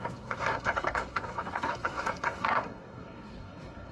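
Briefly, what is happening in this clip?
Old spin-on oil filter of a 2007 Toyota FJ Cruiser being unscrewed by a gloved hand.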